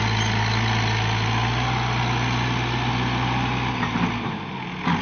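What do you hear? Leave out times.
JCB backhoe loader's diesel engine running at steady revs while the front bucket works soil, with a few brief dips in the engine note.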